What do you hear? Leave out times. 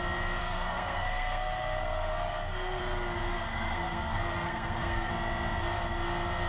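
Porsche 911 RSR's air-cooled flat-six racing engine, heard from inside the cabin at full race pace. The pitch climbs as it pulls through the gears and drops at each gear change or lift.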